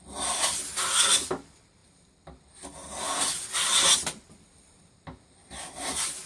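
Hand plane cutting along a wooden board in three long strokes, each about a second and a half, with short pauses between.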